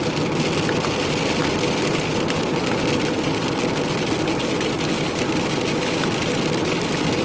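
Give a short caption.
Steady hum of a vehicle's engine and cabin heard from inside, with raindrops tapping on the windshield and roof.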